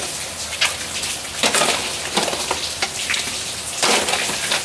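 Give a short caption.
Boiled crawfish being cracked and peeled by hand: irregular crunches, snaps and small clicks of shell.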